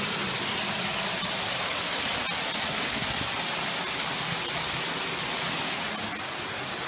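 Small garden waterfall pouring steadily, heard close up with the water falling just in front of the microphone: an even rush of falling water that eases slightly about six seconds in.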